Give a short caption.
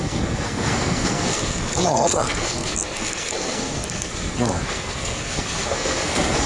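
Wind buffeting the microphone over sea waves washing and splashing against the concrete blocks of a breakwater, steady throughout.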